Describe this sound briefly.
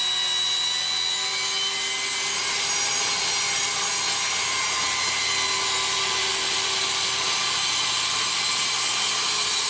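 Circular saw running and cutting through a plywood sheet with a steady whine.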